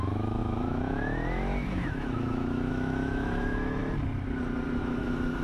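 Kawasaki Ninja 250R's carbureted parallel-twin engine accelerating: the engine note climbs for about two seconds, falls sharply at an upshift, pulls up again, then drops once more about halfway through and holds steady. The exhaust sounds stock and not especially loud.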